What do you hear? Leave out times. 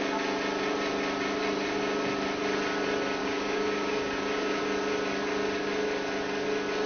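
A steady hum of several held low tones, unchanging throughout, from electrical equipment running.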